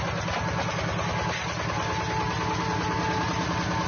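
Two-wheel hand tractor's single-cylinder diesel engine running steadily with a rapid, even chugging while it pulls a plough through wet paddy mud.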